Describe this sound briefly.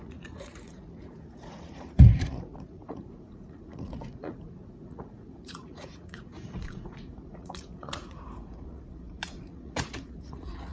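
A man chewing and biting into a Whopper burger close to the microphone, with scattered small crunches and clicks.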